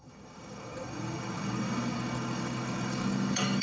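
Wood lathe switched on and spinning up with an out-of-round square spindle blank, its motor hum rising over about the first two seconds and then running steadily. Two short sharp knocks come near the end.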